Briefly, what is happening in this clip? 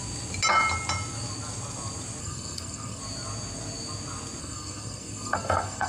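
Wooden spatula and frying pan knocking against a ceramic plate while chicken curry is scraped out.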